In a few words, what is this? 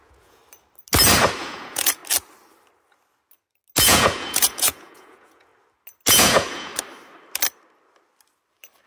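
rifle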